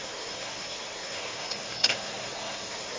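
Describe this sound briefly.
Outdoor ambience: a steady hiss dotted with many short, high chirps and ticks, typical of insects.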